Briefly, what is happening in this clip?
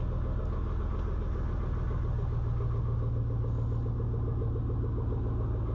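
Exhaust of a 2004 Chevrolet Silverado's 5.3-litre LM7 V8 idling steadily through stock manifolds and catalytic converters into a 3-inch single straight pipe with no muffler: a deep, even idle.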